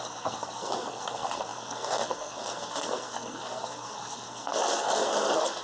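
Cardboard cracker box being opened and its plastic inner bag pulled out: crinkling and rustling with small clicks, louder for about a second near the end.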